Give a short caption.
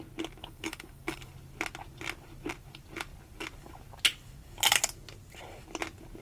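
Close-up eating sounds.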